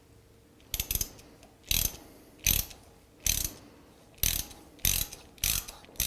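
Ratchet driving an M6x1.0 bottom tap through a socket extension, finishing a threaded hole in the lathe: about eight short bursts of ratchet clicking, roughly one every three-quarters of a second, as the tap is turned in short strokes, starting about half a second in.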